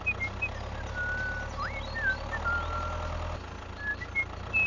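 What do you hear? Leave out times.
Steady low tractor engine rumble.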